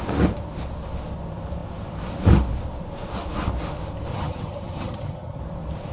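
Caterpillar suede boots treading on a duvet: a few soft, muffled thuds of footsteps, the strongest about two and a half seconds in, with lighter ones after.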